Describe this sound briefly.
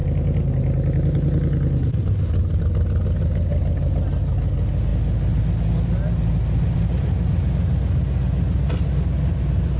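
AC Cobra replica's V8 engine running under way.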